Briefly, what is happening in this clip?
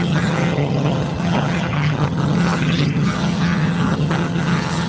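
Sport quad engines revving hard on a sand track, the pitch climbing and dropping as the riders work the throttle and shift, with the sound changing suddenly a couple of times.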